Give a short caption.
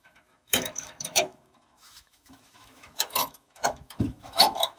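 Pliers working the bent sheet-metal guard of an old concrete mixer while hands tug it loose.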